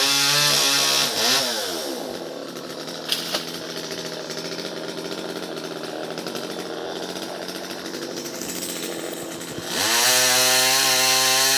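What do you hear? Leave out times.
Two-stroke top-handle chainsaw alternating between full throttle and idle.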